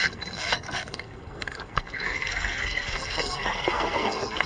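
Spinning reel being cranked to retrieve a topwater lure: faint scraping from the turning handle and gears, with a few light clicks.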